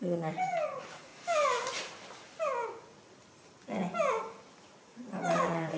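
Baby monkey giving a run of short high cries, each sliding down in pitch, about one a second.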